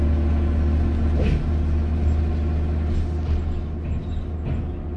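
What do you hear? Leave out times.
A road vehicle driving at speed.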